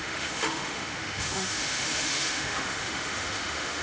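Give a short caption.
Automatic double-end chamfering machine running steadily.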